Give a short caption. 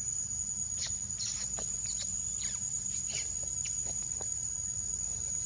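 Steady, high-pitched chorus of insects trilling without a break, over a low rumble.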